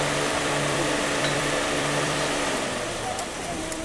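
A car engine running at idle, a steady low hum under a haze of noise, with muffled voices.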